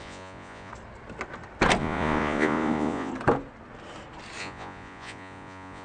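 Sliding side door of a 1992 Mitsubishi Delica L300 van pulled open: it starts suddenly about one and a half seconds in, rolls along its track for under two seconds, and ends in a sharp clack.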